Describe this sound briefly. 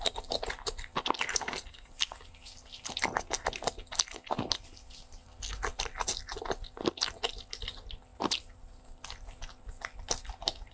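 Close-miked eating of crusty baked bread: crunching and chewing, with the loaf torn apart in plastic-gloved hands, many small sharp crackles close together.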